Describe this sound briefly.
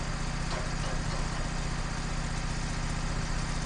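Wood-Mizer LT15 band sawmill running steadily while its blade cuts along a log.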